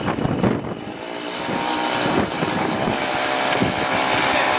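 Small petrol engine of a child's go-kart running, uneven with sharp pops in the first second, then settling into a steady drone.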